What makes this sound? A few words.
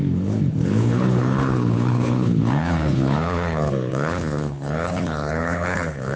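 dirt bike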